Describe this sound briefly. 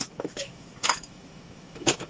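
Plates and plastic containers clinking and clattering against a dishwasher's wire racks as they are loaded, a run of irregular light knocks with short pauses between them.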